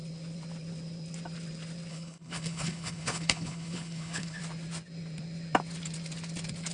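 Hands kneading wet batbout dough in a glazed terracotta bowl: soft squishing with a few sharp slaps and clicks. Under it runs a steady low hum that drops out briefly twice.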